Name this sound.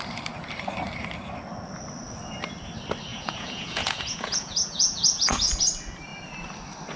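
bird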